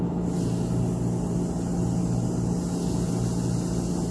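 White bread triangles sizzling as they fry in hot ghee in a frying pan, with a steady hiss that starts about half a second in as the bread goes into the fat. A steady low hum lies under it.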